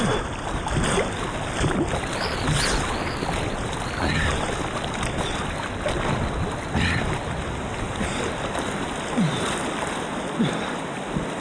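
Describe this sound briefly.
Whitewater rapids rushing steadily.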